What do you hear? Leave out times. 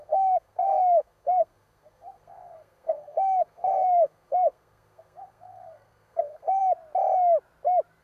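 Spotted dove cooing in its stuttering style.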